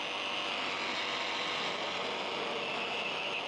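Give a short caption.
Radio-controlled scale crawler dozer driving over loose soil: a steady mechanical whine and rattle from its drive, gears and steel tracks.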